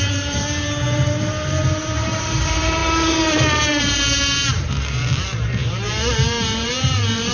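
Radio-controlled racing speedboat's motor whining at speed: a steady high whine that cuts off abruptly just past halfway, then a second whine that wavers up and down in pitch.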